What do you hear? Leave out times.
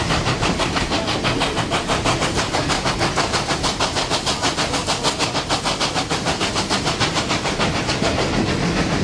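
NSWGR 59 class 2-8-2 steam locomotive 5910 running under steam, heard from the cab.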